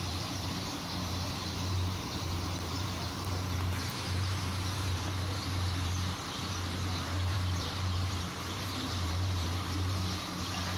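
A motor running with a steady low hum that swells and fades in level every second or so.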